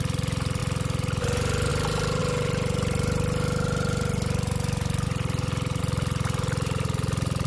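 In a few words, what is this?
engine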